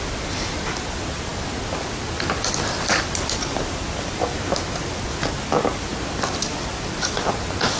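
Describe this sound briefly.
Scattered light plastic clicks and taps from a toy truck and a computer mouse being handled, irregular and fairly soft.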